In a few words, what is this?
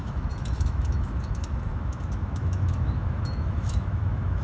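climbing gear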